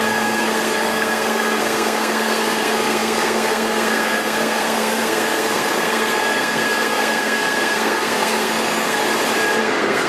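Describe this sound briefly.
Roll-off dumpster truck's engine and hydraulic hoist running, with a steady high whine as it tips and handles a steel dumpster container.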